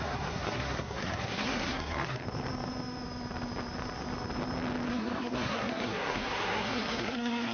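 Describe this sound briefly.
DJI Phantom 2 quadcopter's motors and propellers whining, heard from the GoPro mounted on the drone, with wind buffeting the microphone.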